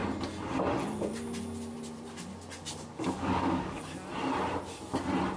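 Refrigerator being pulled forward out of its built-in cabinet on its rollers, scraping and rumbling in several swells, with a sharp knock about half a second in.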